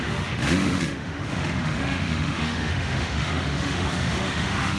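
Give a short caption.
Several motocross dirt bikes racing, their engines revving up and down continuously as riders accelerate and shift.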